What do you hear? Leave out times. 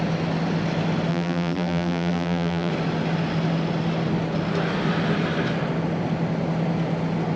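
Steady machine hum with a strong low tone.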